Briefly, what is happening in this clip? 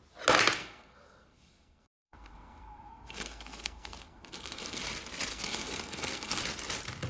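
Hands squeezing, poking and kneading slime, making crackly, clicking squelches.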